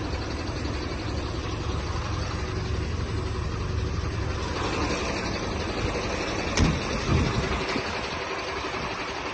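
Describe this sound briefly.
MAN KAT 6x6 army truck's V8 diesel idling with a steady low rumble.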